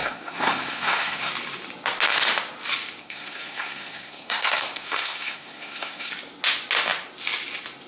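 Bubble wrap packaging being handled and unwrapped, crinkling and crackling in irregular bursts, the loudest about two seconds in, and going quiet over the last second.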